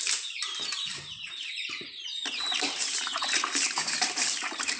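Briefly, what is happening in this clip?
Wet slapping and splashing as a hand scoops liquid from a plastic bucket and flings it onto a heap of wet cow dung. Short chirps of birds or chickens sound in the background.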